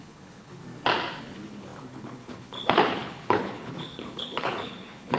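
Badminton rally: about five sharp racket-on-shuttlecock hits, one to two seconds apart, echoing in the hall, starting about a second in. Short high squeaks of players' shoes on the wooden court fall between the hits.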